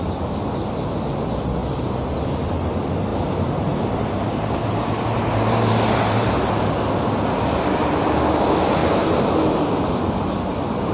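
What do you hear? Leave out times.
Road traffic going by: vehicles pass one after another, the noise swelling and fading several times.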